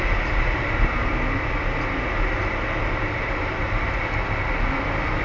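A car driving along a road, heard from inside the cabin: steady road and tyre noise with the engine's low hum rising and falling slightly.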